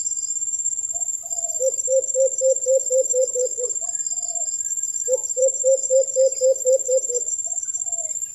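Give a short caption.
White-eared brown dove calling.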